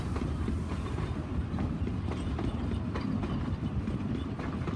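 Puffing Billy's narrow-gauge wooden passenger carriages rolling along the track: a steady rumble of wheels on rail with quick, irregular clicks and knocks.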